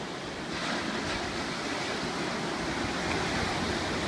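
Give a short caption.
Ocean surf breaking and washing onto a beach: a steady roar of waves that grows louder.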